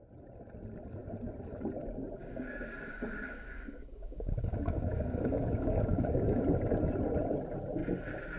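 Scuba diver breathing through the regulator of an OTS Guardian full face mask, heard underwater: a hissing inhalation, then a longer low bubbling rumble of exhaled air, then another hissing inhalation near the end.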